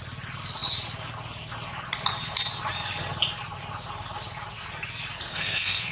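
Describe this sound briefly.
Short, high-pitched animal chirps and calls at intervals, three louder ones among fainter ones, with a few light clicks in between.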